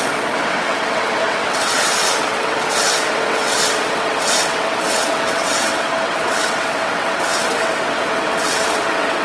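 A steady rushing hiss with short bursts of sharper hiss every half-second to second. Under it runs the faint steady whine of a model boat's small electric motor, which shifts to a higher pitch about halfway through.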